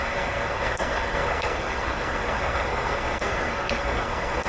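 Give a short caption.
Seven small, sharp clicks at irregular intervals over a steady hiss and faint hum.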